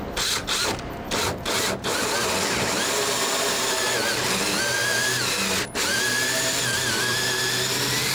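Cordless drill boring a hole saw into a wooden interior door for the doorknob hole: a few short bursts on the trigger, then steady cutting from about two seconds in, with a brief stop about five and a half seconds in.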